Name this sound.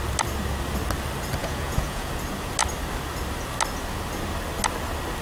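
mouse click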